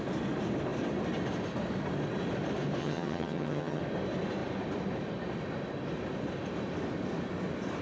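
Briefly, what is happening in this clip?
A freight train's cars rolling past at speed.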